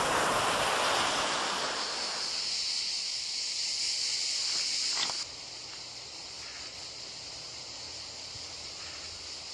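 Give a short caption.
Sea surf washing on a beach with wind.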